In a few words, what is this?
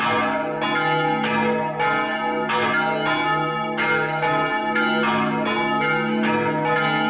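church bell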